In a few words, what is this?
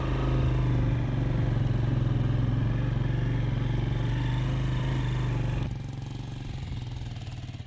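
motorcycle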